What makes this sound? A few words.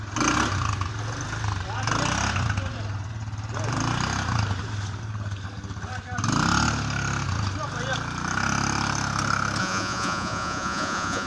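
ATV engine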